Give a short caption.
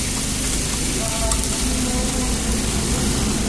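Skewered mutton tikka sizzling and crackling over glowing charcoal as it is basted with a brush, with a steady low hum and faint voices in the background.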